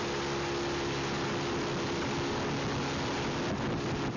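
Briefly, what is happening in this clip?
Boat motor running steadily under way at cruising speed, a constant drone with wind rushing over the microphone.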